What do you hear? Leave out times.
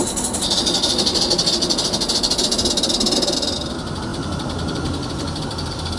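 Live steam garden-railway locomotive (a Roundhouse Lady Anne) chuffing with a fast, hissy exhaust beat, growing louder as the train draws near and passes.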